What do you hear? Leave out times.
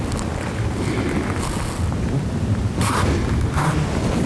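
7mm-08 hunting rifle fired at a mule deer.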